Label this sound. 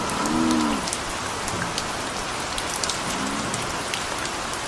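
rain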